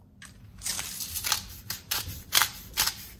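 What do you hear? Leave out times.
Pepper grinder being twisted over meat in a cast iron skillet.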